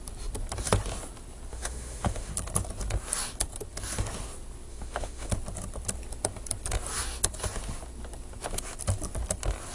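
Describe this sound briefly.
Typing on a computer keyboard: scattered keystroke clicks in short runs with pauses between, over a low steady hum.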